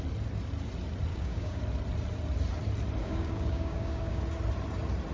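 A steady low rumble, with a faint steady hum joining about one and a half to two and a half seconds in.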